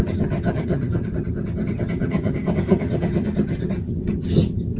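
Wax crayon colouring on paper: quick back-and-forth scratchy strokes, with one brief sharper scratch about four and a half seconds in.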